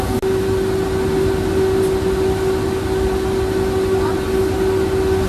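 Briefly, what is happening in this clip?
Electric tram running along its tracks, heard from inside the car: a steady low rumble with a steady humming tone over it.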